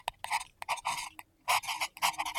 Sound effects > Objects / House appliances
Fountainpen Write 1 Texture
Writing on notebook paper with an ink fountain pen, recorded with an AKG C414 XLII microphone.